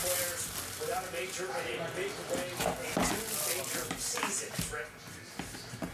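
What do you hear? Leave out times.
Cellophane wrap crinkling as it is torn off a graded card slab, with scattered sharp clicks and knocks from the hard plastic slab and its box being handled. A faint voice, likely a TV broadcast, runs underneath.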